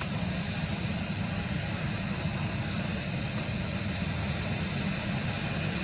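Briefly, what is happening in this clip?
Boeing 737 twin jet engines running at low taxi power: a steady low rumble with a thin high whine.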